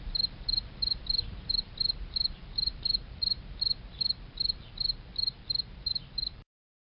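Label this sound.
insect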